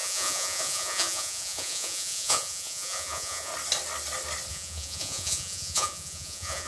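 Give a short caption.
Chopped onions, green chillies, mint and coriander sizzling in hot oil in an aluminium pressure cooker while a slotted steel spoon stirs them, with scattered clicks and scrapes of the spoon against the pot.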